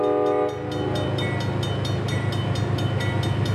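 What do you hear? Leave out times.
A diesel passenger train's horn sounds for a grade crossing: two short blasts.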